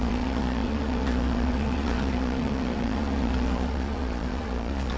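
Steady hum of a running machine, with a humming tone that drops out about two-thirds of the way through, and a few faint light clicks.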